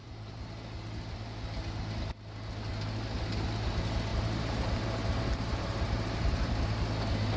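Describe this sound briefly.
Renault 103-54 tractor pulling a Fahr M60T trailed combine through barley, its engine and the combine running steadily with a continuous low drone.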